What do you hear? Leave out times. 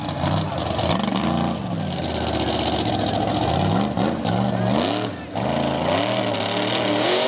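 Mega truck engines revving hard, the revs climbing and falling again and again under heavy throttle in the mud, with several abrupt cuts from one truck to the next.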